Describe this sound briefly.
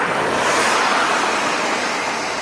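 Road traffic.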